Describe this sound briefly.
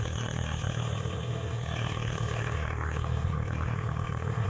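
Sonalika DI 745 III Sikander tractor's 50 hp diesel engine running steadily as the tractor works through a flooded, muddy paddy field. It grows slowly louder as it comes closer.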